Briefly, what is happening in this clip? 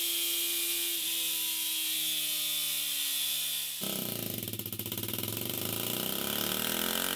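BMW G 310 R's single-cylinder engine revving through its stock silencer.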